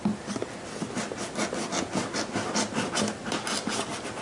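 Folding knife blade slicing through the factory seal on a cardboard box: a quick, irregular run of short, quiet scratching strokes, thickest from about a second in.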